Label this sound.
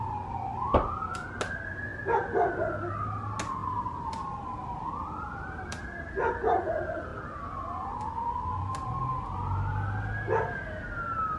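fire truck siren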